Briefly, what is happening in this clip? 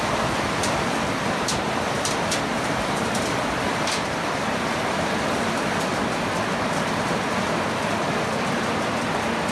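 A load of harvested olives pouring off a tipping trailer into a concrete reception hopper: a steady rush of pattering like heavy rain.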